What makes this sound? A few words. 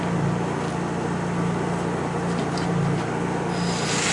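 drill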